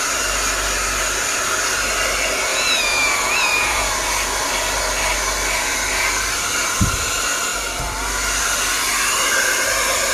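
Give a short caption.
Handheld hair dryer blowing steadily while drying a wet kitten's fur, its level dipping briefly a couple of times as it is moved about.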